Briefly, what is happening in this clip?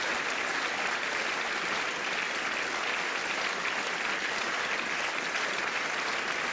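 A large theatre audience applauding steadily for a long time.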